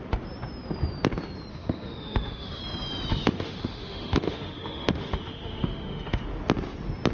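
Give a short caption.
Aerial fireworks shells bursting in a steady run of sharp bangs over a low rumble.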